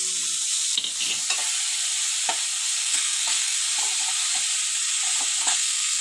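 Chopped green bean pods frying in hot oil in a metal pot, giving a steady sizzle. A metal slotted ladle clicks and scrapes against the pot many times as they are stirred.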